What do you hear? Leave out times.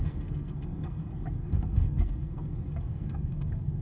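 Road noise inside a moving car's cabin: a steady low rumble of tyres and engine at highway speed.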